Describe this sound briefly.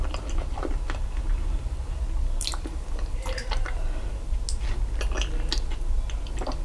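Close-up chewing and biting of braised pork feet (balbacua): many short, irregular mouth and teeth clicks, with a steady low hum underneath.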